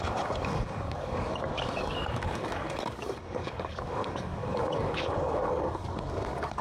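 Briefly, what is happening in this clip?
Skateboard wheels rolling, broken by several sharp clacks of the board.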